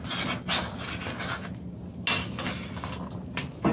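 Metal spoon scraping and clinking against a stainless steel pot while stirring a thick stew, with one sharp clink a little over two seconds in.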